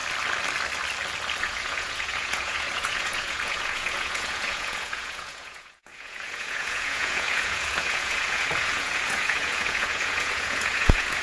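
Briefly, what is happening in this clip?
Whole tulingan (mackerel tuna) frying in hot oil in a pan.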